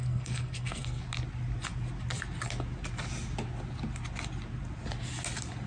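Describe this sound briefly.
Clear plastic sleeves of a small photocard binder crinkling and rustling as photocards are slid into the pockets and pages are handled, in short scattered rustles and soft clicks.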